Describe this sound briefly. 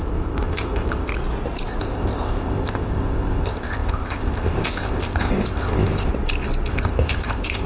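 Close-miked chewing and biting of spicy braised food, with many short wet clicks and smacks throughout, over a steady low hum.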